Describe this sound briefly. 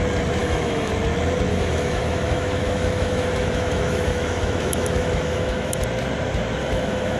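Vermeer SC30TX stump cutter running under load as its cutter wheel grinds into a tree stump.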